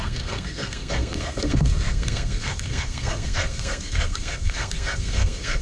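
Spinning reel being cranked on a lure retrieve: a steady run of quick rotor and gear ticks, about five a second.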